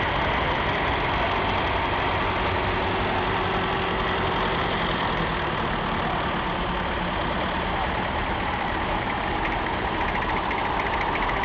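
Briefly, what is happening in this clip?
Vintage tractor engines, a grey Ferguson, a red Massey Ferguson and a Massey Ferguson 135, running loudly and steadily as the tractors drive slowly past one after another.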